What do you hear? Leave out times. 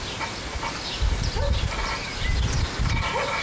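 Young kittens mewing.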